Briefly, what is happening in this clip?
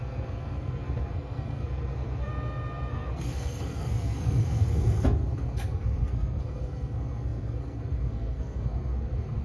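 Diesel railcar KiHa 3710 running along the line: a steady low engine and wheel rumble.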